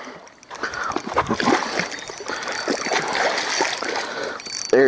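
Hooked carp thrashing and splashing in shallow water at the bank edge as it is brought in to be beached: irregular splashes from about half a second in, lasting some four seconds.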